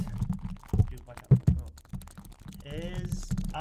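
1985 He-Man plastic action figures being handled and knocked together right at the microphone: a run of quick plastic clicks and taps, with dull thumps of the figures bumping the mic about a second in and again half a second later.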